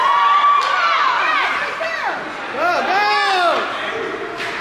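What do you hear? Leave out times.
Ice hockey game play: sharp thuds and slaps of the puck, sticks and players against the boards, over spectators calling and shouting from the stands.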